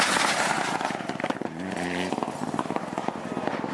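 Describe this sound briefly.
Mitsubishi Lancer Evolution rally car driven hard on gravel.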